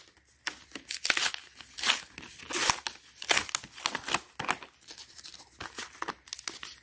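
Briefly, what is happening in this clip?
Paper-backed card packaging of a pair of pruning shears being torn and peeled apart by hand, in a run of irregular rips and rustles.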